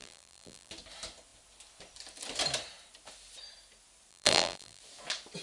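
Household refrigerator door pulled open, with clattering and effortful grunts, and one loud, sharp knock about four and a half seconds in.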